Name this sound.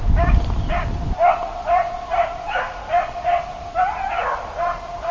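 beagle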